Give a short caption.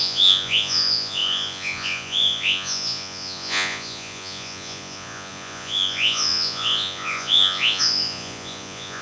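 Birds chirping in four bouts of quick, short chirps, each note dropping in pitch, with quieter stretches of background between the bouts.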